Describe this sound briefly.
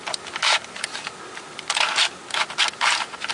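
Plastic layers of a hand-made Siamese 5x5x5 twisty puzzle, built from two East Sheen 5x5x5 cubes, being turned by hand.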